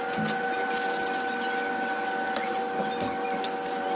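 A steady machine hum made of several fixed tones, with scattered light clicks and taps over it.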